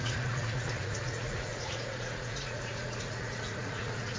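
Steady rushing noise with a low, even hum under it and a few faint scattered ticks.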